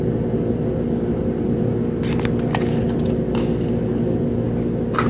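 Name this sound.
foil wrapper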